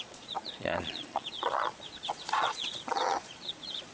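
Newly hatched chicks peeping continuously in short, quick, falling chirps, several a second, with a mother hen clucking a few times in between.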